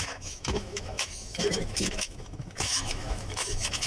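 A few faint, scattered clicks and light rustling from an electric staple gun being handled against upholstery fabric on a chair seat. The gun keeps jamming.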